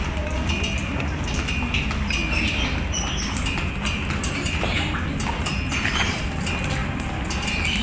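Footsteps on a wet paved lane, heard as scattered short taps, with faint high chirps of small birds over a low steady rumble.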